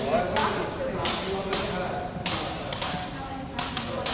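Two double dutch ropes, which look beaded, slapping a wooden gym floor in a steady alternating rhythm, about two sharp slaps a second. Voices chatter faintly underneath.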